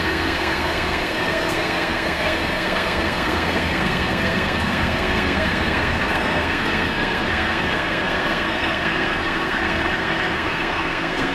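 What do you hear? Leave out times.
Metal lathe running steadily at 600 RPM.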